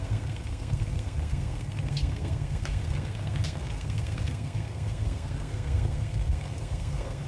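Oven-roasted quails in foil on a hot baking tray, their fat and juices sizzling with faint crackles and a few sharp pops, over a steady low rumble. The sound cuts off suddenly near the end.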